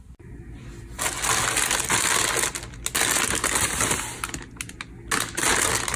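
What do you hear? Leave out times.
Clear plastic flower sleeve crinkling in a run of loud bursts as a bunch of tulips is unwrapped.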